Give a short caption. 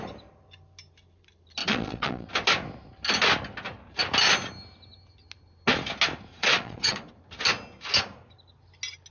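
Metal hand tools and parts being handled.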